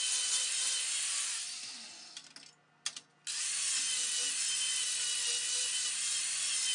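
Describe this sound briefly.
Angle grinder grinding a steel blade. It runs in three long passes, its pitch wavering with the load, and each pass ends with the motor winding down. In the gaps, light clicks and knocks come from the clamps holding the blade being shifted.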